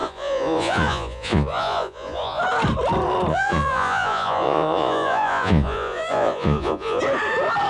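A woman screaming and crying out in distress over repeated heavy thuds of a door being slammed and banged again and again.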